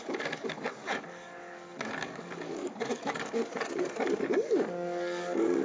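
Stepper motors of a modified MakerBot Cupcake 3D printer driving the print head and build platform during a print, singing in tones that jump between pitches and glide up and down as the moves speed up and slow down under acceleration control.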